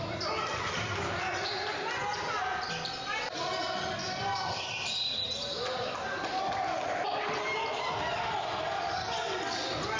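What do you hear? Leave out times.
Basketball game sound in a large gym: a basketball dribbling on the hardwood court, among the voices of players and spectators. Everything echoes in the hall.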